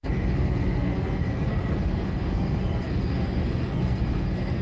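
Road noise inside a moving car's cabin: a steady low rumble of engine and tyres at highway speed. The sound cuts out for a split second just after the start.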